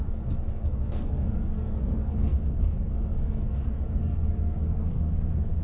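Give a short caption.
Volvo B9R coach's diesel engine running steadily at cruising speed, heard from inside the driver's cab with road noise. Scattered short clicks and rattles sound throughout.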